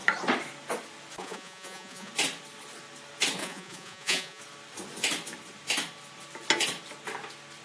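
Wooden blank pieces knocked and set down on a metal bandsaw table: about ten sharp, irregular clacks, over a faint steady machine hum.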